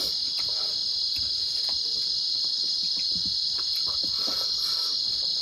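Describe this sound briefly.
Steady high-pitched insect chorus. Over it come a few short knocks and smacks from eating by hand.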